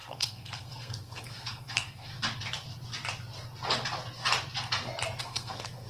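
Close-up chewing: irregular wet smacks and clicks of a mouth eating shrimp, over a steady low hum.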